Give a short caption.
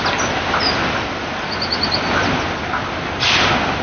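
Birds chirping and trilling over a faint rumble from a distant approaching diesel shunter.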